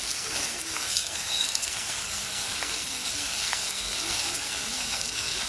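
Steady outdoor background hiss with faint, distant voices.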